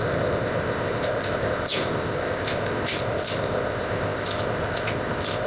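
Small kitchen knife peeling an onion: irregular crisp snips and scrapes as the blade cuts and pulls off the dry papery skin, several of them louder in the middle, over a faint steady room hum.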